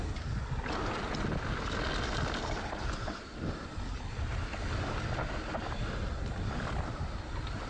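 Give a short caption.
Wind buffeting an action-camera microphone on a mountain bike descending at speed, over the rolling of knobbly tyres on a dirt and gravel trail, with short rattles and clicks from the bike over bumps.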